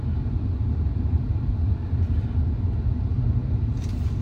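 Steady low rumble of background noise inside a car cabin, with a short hiss about four seconds in.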